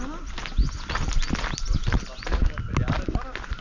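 Footsteps crunching on a gravel track at a walking pace, irregular steps with low thumps, with voices talking in the background.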